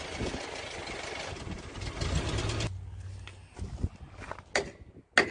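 An engine running steadily at a low idle, which cuts off suddenly about two and a half seconds in, followed by a few sharp knocks.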